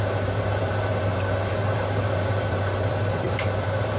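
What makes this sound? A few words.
hum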